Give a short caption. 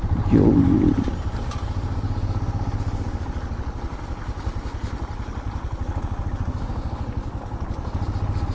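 Motorcycle engine running steadily at low speed, heard from on board the bike as it crawls along a rough, muddy road.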